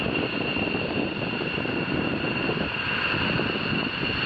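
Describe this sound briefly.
Jet engines of two fighter jets running at low power as they taxi: a steady high-pitched whine over a rumble.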